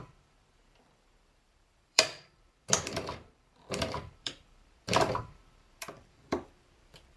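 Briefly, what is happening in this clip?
Irregular short scrapes and knocks, about a dozen spread unevenly, as hands pull thread and handle the work on the embroidery machine's table. The machine itself is not running.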